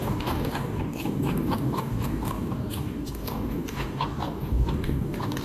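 Holland lop rabbit chewing grape, close-miked: a quick, even rhythm of small wet clicks and crunches from its mouth.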